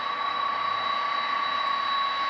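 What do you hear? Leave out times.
The General Electric CF6-50 turbofans of a McDonnell Douglas MD-10 (converted DC-10-30) freighter at taxi power: a steady jet whine with two high steady tones over the engine rush.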